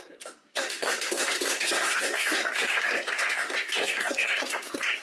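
Audience applauding: a few scattered claps, then many people clapping together for several seconds, thinning out near the end.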